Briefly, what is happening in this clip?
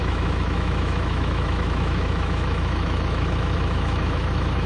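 Claas Arion 430 tractor's diesel engine running at a steady idle close by.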